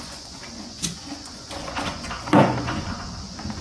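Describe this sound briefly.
A horse chewing and crunching a fresh corn stalk, with scattered crackles and rustles.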